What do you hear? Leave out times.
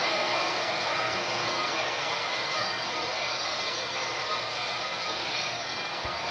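Airbus A320's IAE V2527 turbofan engines at taxi power as the airliner taxis past.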